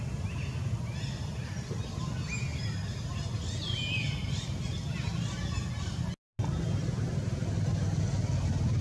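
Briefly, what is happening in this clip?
Outdoor ambience: a steady low rumble like distant traffic.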